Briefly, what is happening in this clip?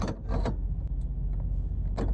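Clanks and rattling clicks of a steel cargo-door lock being fitted and clamped onto a semi-trailer's rear door locking bars, in two bursts. A steady engine hum runs underneath.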